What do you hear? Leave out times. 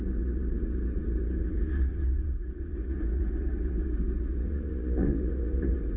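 A vehicle's engine running as it drives slowly over a sandy track, under a heavy steady low rumble.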